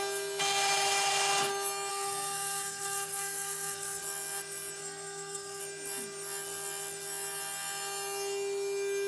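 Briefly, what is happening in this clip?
Jcut-3030 CNC router's spindle running with a steady whine.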